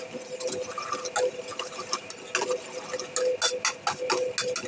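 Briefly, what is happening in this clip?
Wire whisk clicking and scraping against a stainless steel bowl while beating pancake batter.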